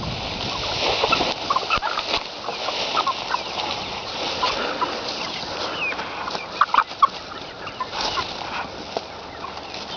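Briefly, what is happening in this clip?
A flock of meat chickens clucking on and off in short calls while they forage on fresh grass.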